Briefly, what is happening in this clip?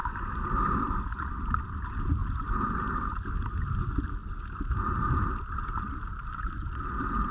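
Muffled underwater rumble and sloshing of water moving against a camera held underwater while snorkeling.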